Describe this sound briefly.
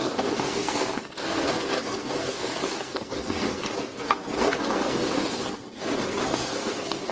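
Gloved hands tossing and stirring baked, sugar-coated popcorn in a plastic tub.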